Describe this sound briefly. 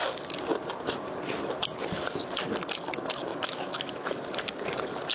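Close-miked chewing of a crispy fried snack stick, with dense crunching crackles throughout.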